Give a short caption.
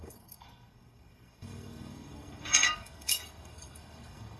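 Metal bolts and washers clinking against a metal top-case mounting plate as they are fitted through its holes.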